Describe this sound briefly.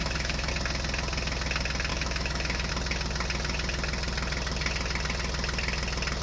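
A tractor engine running steadily, starting abruptly just after the opening.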